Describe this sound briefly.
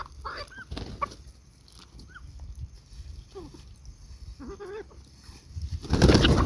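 A flock of chickens, gamefowl hens and roosters, clucking softly with short scattered calls while they feed.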